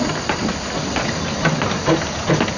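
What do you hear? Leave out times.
1930 Baldwin steam locomotive pulling away. After a light steam hiss.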